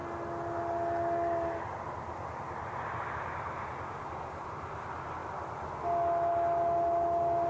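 Horn of an approaching Canadian Pacific freight locomotive, still out of sight, sounding two long blasts: one at the start lasting under two seconds and a louder one from about six seconds in, over a steady background rumble.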